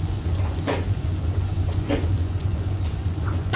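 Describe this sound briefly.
Garlic and shallots frying in hot oil in a wok.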